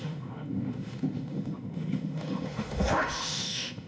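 A man's forceful, breathy 'ha' exhalations, with a sudden loud burst of breath about three seconds in, followed by a rushing exhale.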